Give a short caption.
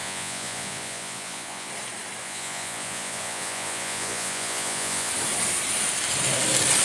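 Model trains running on the layout's track.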